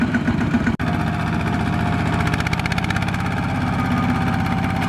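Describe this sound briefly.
Single-cylinder diesel engine of a Kubota ZT120 two-wheel walking tractor running steadily under load as it hauls a trailer of rice sacks up an embankment.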